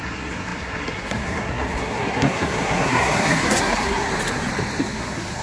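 Road traffic noise: a vehicle passing, swelling about two and a half seconds in and then fading, over a steady low rumble of wind on the microphone.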